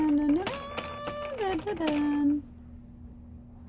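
A woman singing a wordless "dun, dun, dun" tune in held notes that step up and down, with light clicks and rattles of plastic baby toys; the singing stops about two and a half seconds in.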